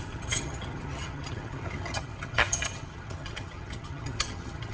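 Light metal clicks and taps of bolts and spacers being fitted to a steel injector-removal bar on the engine, with one sharper click about two and a half seconds in.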